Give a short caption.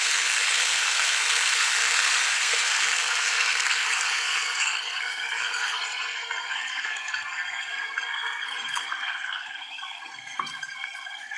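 Salted fish frying in oil in a wok over a low flame.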